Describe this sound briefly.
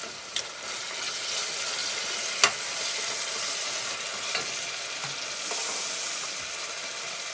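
Sliced sausage and tomato sauce sizzling in an aluminium pot while a metal slotted spoon stirs it.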